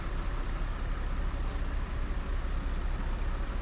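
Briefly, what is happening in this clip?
Steady running of the Iveco 90E18 truck's diesel engine together with the hydraulics of its Atlas AK88.1 knuckle-boom crane as the boom is moved.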